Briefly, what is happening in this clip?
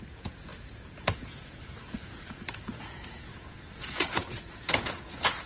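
Light rustling and scattered clicks of hands working sticks, string and dry leaf litter on a forest floor while setting a trap.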